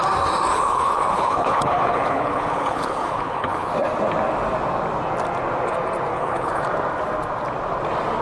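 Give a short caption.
Indoor ice rink ambience picked up by a referee's helmet camera.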